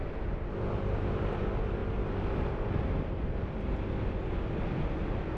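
Yamaha Aerox S 155 scooter riding at a steady cruise, its single-cylinder engine giving a steady hum under heavy wind rumble on the microphone.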